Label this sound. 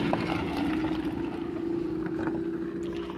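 engine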